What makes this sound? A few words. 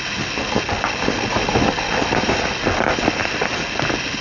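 taps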